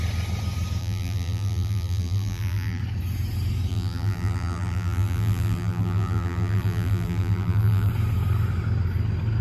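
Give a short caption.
Freight train of loaded ethanol tank cars rolling past close by.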